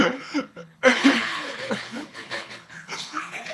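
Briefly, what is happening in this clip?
A baby laughing hard in several bursts.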